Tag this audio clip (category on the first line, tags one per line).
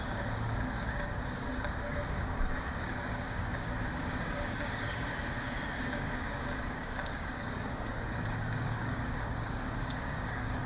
Soundscapes > Nature
alice-holt-forest
data-to-sound
Dendrophone
modified-soundscape
natural-soundscape
nature
phenological-recording
raspberry-pi
sound-installation